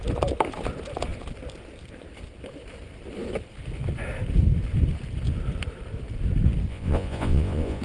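Mountain bike riding over a track covered in fallen leaves: tyres rolling through the leaves, with irregular knocks and rattles from the bike on the bumps. A low rumble builds from about halfway through.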